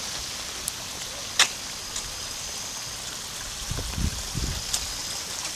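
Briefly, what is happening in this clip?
Shallow brook steadily trickling and splashing over a small step weir.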